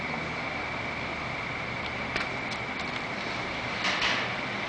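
An automated car park's machinery runs with a low hum under a steady high-pitched warning tone, as the parked car is moved in its bay. A few sharp clicks come midway, and two brief rushing noises near the end.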